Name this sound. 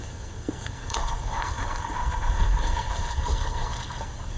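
water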